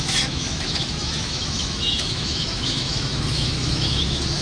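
Butter sizzling on a flat steel griddle under a stack of toasting bread, with a few metal spatula clicks and scrapes shortly after the start, over a steady low rumble of street background noise.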